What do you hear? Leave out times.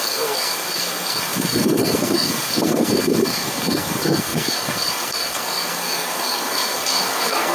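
A man retching and vomiting.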